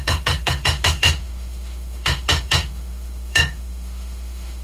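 Wooden spoon knocked against the rim of a glass mixing bowl to shake off batter: a quick run of about eight sharp taps, then three more, then a single last one, each with a short ring.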